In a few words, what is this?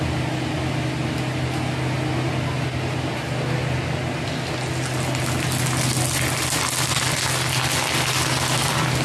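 frying food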